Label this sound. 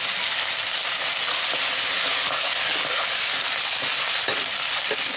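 frying meat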